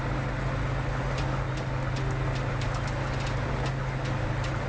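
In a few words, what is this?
hum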